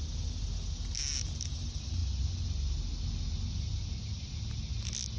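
Short bursts of high insect buzzing, once about half a second in and again near the end, over a low steady rumble.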